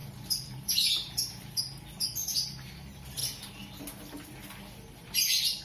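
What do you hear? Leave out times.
Water splashing on a metal sink as a wet cat is washed by hand and rinsed with a hose, with many short, sharp splashes scattered throughout.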